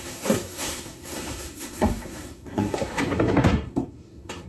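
Plastic produce bags rustling and three sharp knocks as items are put away on refrigerator shelves.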